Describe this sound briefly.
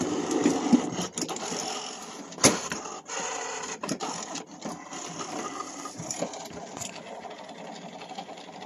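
SUPRA VCS-4093 robot vacuum cleaner running, its motor humming steadily, with several sharp knocks spread through the run.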